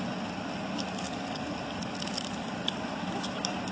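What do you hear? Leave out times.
Thin printed cardboard of a small pop-up toy room crackling and clicking as it is folded and handled, over a steady background hiss.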